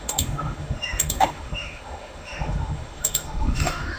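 A few faint, short computer mouse clicks, spaced irregularly, as points are placed to draw a sketch slot.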